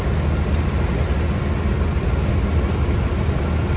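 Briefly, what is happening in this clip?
Classic VW Beetle's air-cooled flat-four engine running steadily at road speed, heard from inside the cabin as a low drone mixed with road noise.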